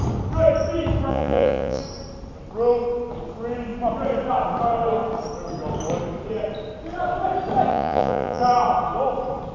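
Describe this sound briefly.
Indistinct voices of players and spectators in a large gymnasium, with a basketball bouncing on the court during play.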